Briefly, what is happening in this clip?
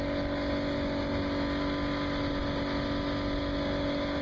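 A boat's motor running steadily under way, a constant drone over a steady hiss.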